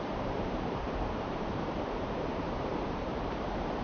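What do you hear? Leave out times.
Steady rushing of flowing river water, an even hiss with no breaks.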